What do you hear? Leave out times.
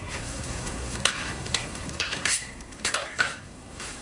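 Meat patty and egg omelette frying on a flat-top griddle, sizzling steadily, with a dozen or so irregular sharp clicks and scrapes of a metal spatula on the griddle plate.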